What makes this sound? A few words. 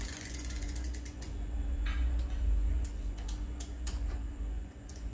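bicycle freehub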